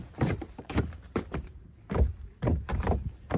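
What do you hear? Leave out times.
Footsteps in foam clogs going down wooden deck stairs and along wooden decking.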